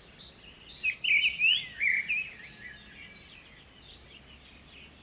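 Birds chirping and twittering, several short high calls overlapping, with a louder stretch of quick twittering between about a half and two seconds in.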